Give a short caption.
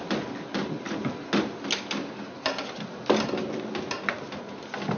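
Ragdoll kittens playing on a hardwood floor.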